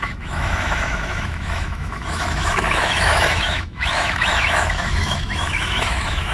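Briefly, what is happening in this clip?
1/8-scale radio-controlled Xrider Flamingo driving over loose gravel and dirt: a motor whine mixed with tyres scrabbling and scraping on the gravel.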